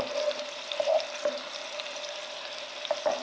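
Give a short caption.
Pork neck steaks and chopped onion sizzling as they fry in an enamelled cast-iron pan.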